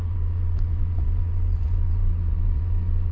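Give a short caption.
Honda Civic 1.8's four-cylinder engine cold-started at about −28 °C on a seven-year-old battery.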